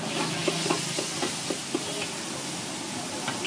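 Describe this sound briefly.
Red chili paste sizzling as it hits hot oil in a wok, the frying hiss rising just after it goes in. A metal spatula scrapes and knocks against the wok as it is stirred, in a few sharp clicks.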